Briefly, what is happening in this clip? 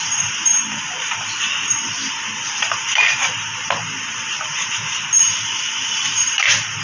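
Chef's knife chopping bacon on a plastic cutting board: soft taps of the blade.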